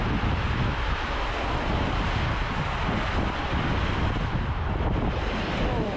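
Water rushing and splashing around a rider sliding down a tube water slide, a steady rush of noise that carries through into the runout lane near the end.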